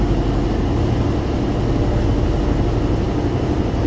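Air conditioner running with a steady hum and hiss.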